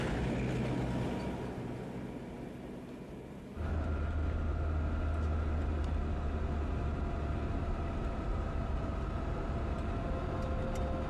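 A jeep drives close past, its engine and tyre noise fading away over about four seconds. Then a sudden change to the steady low engine drone heard from inside a moving vehicle.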